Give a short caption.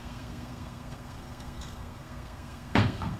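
A few sharp knocks and clatters from handling things in a quiet room.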